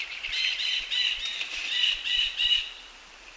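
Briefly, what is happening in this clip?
Pileated woodpecker calling: short bursts of loud, quickly repeated call notes in four bouts.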